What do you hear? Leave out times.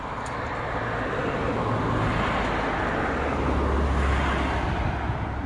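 A car passing by.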